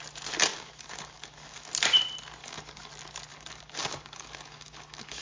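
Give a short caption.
Plastic packaging of an RC upgrade parts pack crinkling and rustling as it is opened by hand, with several louder crackles.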